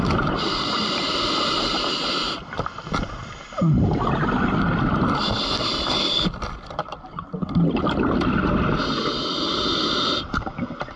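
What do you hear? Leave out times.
Scuba diver breathing through a regulator underwater.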